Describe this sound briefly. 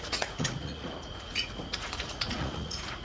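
Irregular clicks, clinks and rattles of soldiers' gear and rifles knocking as they climb through a window frame, over a faint steady high whine.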